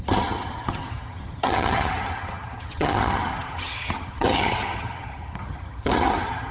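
Tennis rally: rackets strike the ball back and forth, five sharp hits about a second and a half apart, each echoing in a large indoor hall.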